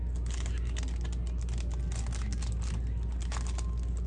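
Foil trading-card booster pack wrapper crinkling and tearing as it is opened, in quick irregular crackles, over a steady low hum.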